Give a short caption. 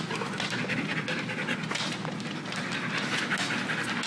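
Siberian huskies panting steadily.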